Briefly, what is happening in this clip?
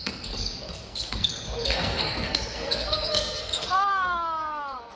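Live high-school basketball game in a gym: the ball bouncing on the hardwood court, sneakers squeaking, and players' and spectators' voices echoing in the large hall.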